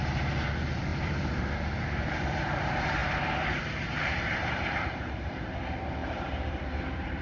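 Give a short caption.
Diesel-hauled passenger train pulling away from the station, its engine drone fading as it recedes.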